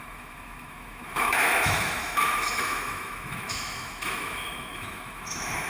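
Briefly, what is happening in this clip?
Squash ball struck by rackets and hitting the court walls during a rally, about six sharp echoing strikes.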